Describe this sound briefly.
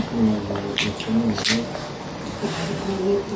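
A person chewing soft food close to the microphone.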